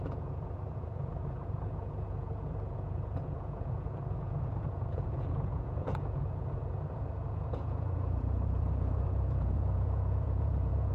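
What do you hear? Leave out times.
Robin DR500 light aircraft's piston engine and propeller running steadily at low power while taxiing, heard through onboard cameras.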